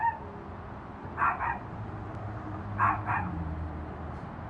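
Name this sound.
dog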